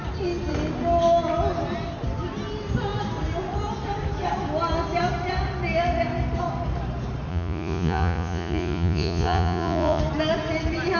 Erchong Floodway, Sanzhong District, New Taipei City - singing
Square in front of the temple, a group of people are singing, Rode NT4+Zoom H4n
Sanzhong District, New Taipei City, Taiwan, 12 February 2012